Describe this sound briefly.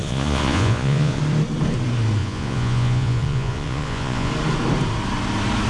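Turbodiesel car engine heard from inside the cabin, pulling at speed with a steady drone.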